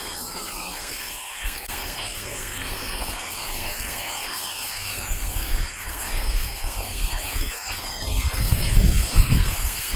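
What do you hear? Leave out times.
High-pressure water jet from a Ryobi RY141612 1600 psi electric pressure washer's turbo nozzle hissing steadily as it blasts moss off asphalt roof shingles.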